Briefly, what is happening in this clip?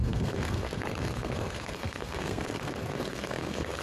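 Steady rain falling close by, a dense patter of individual drops striking a surface, with a few low rumbling swells along the way.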